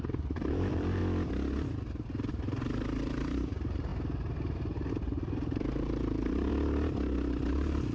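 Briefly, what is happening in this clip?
Yamaha dirt bike's engine running under way on a dirt track, heard from the bike itself, its note rising and falling as the throttle is opened and closed.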